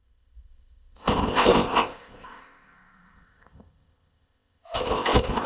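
Two short bursts of fire from a suppressed VULKAN-M bullpup AK rifle, each under a second long, with the rifle's bolt clacking audibly.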